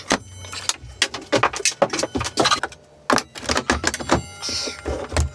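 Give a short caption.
Metal saw parts and hand tools clinking and clattering in quick, irregular knocks as the tilt-lock assembly at the back of a mitre saw is taken apart and swapped.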